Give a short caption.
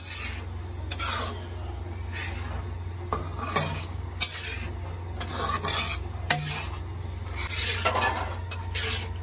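A wooden spatula stirring and scraping thick halwa around a black iron karahi in uneven strokes, with occasional sharp clicks of the spatula against the pan. A steady low hum runs underneath.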